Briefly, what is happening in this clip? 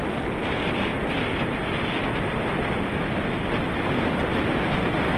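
Steady rush of wind buffeting the microphone of a camera on a fast-moving bicycle, mixed with tyre noise on asphalt.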